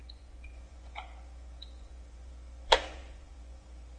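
A few faint, scattered clicks of computer keys, with one sharper click about three seconds in.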